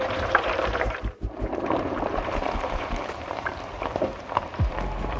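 Marinated pomfret frying in hot oil in a deep fryer basket: a steady, crackling sizzle of bubbling oil, with a brief break about one and a half seconds in.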